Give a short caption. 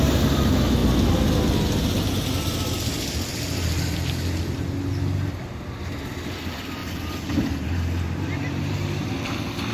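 Small outboard motor on an inflatable boat running on a fast, flooded river, its pitch shifting as the boat manoeuvres.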